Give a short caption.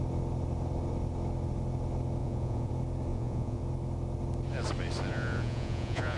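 Steady drone of a Piper Arrow II's four-cylinder Lycoming IO-360 engine and propeller in cruise flight, holding an even pitch.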